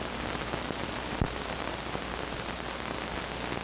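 Hiss and crackle of an old film soundtrack, with scattered faint clicks and one sharp pop about one and a half seconds in.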